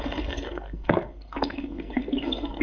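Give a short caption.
Close-miked wet mouth sounds of drinking and swallowing a green jelly drink.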